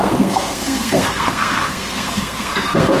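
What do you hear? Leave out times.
Kitchen tap running into the sink as a container is rinsed, with a few knocks of dishes or containers against the counter or sink.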